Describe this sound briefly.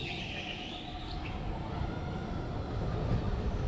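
Electric go-kart running at racing speed.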